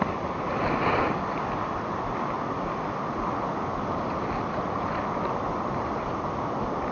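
Steady rush of wind and shallow sea water on a body-worn camera's microphone, louder for a moment at the start and again about half a second in.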